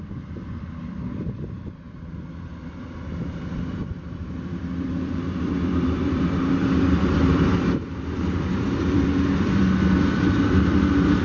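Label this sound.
freight train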